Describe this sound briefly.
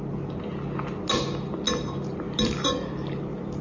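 Metal fork clinking against a ceramic plate in a few short, sharp strikes as noodles are picked up.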